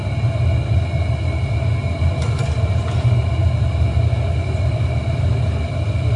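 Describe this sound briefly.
Steady low roar of a glassworks furnace and its blowers.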